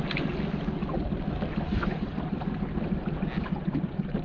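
Boat motor running steadily under way, with wind rumbling on the microphone and one sharp click near the start.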